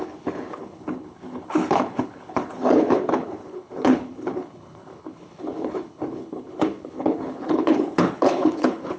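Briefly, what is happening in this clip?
Motorcycle airbox being pushed and worked by hand into the frame: repeated irregular knocks, clunks and scraping as it bumps against the frame in a tight fit.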